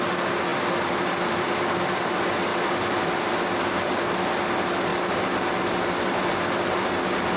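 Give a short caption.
Cremation retort running, its burners and combustion blowers making a steady rushing noise with a constant hum under it.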